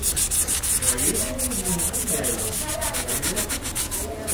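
A cloth rubbing back and forth over the painted steel chassis rail of a 1961 Scania 75 truck, a soft, even scrubbing.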